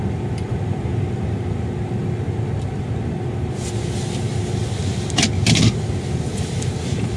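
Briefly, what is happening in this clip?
Car engine idling, heard from inside the cabin as a steady low rumble with a faint hum.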